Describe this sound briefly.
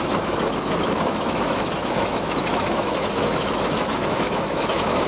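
Case IH 1063 cornhead running empty.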